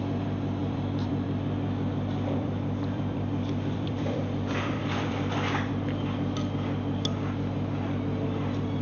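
A steady low hum runs throughout, with a few light clinks of a fork and spoon against a ceramic plate and two short noisy eating sounds a little after the middle.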